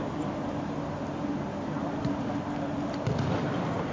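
Steady, echoing indoor sports-hall noise with a constant low hum, a few light knocks, and a duller thump about three seconds in as the futsal ball is kicked.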